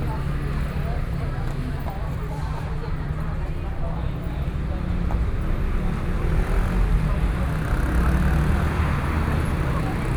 Nanjing E. Rd., Zhongshan Dist. - on the Road
Walking on the road, Various shops voices, （Nanjing E. Rd., Zhongshan Dist.）from Songjiang Rd.to Jianguo N. Rd., Traffic Sound, Binaural recordings, Zoom H4n + Soundman OKM II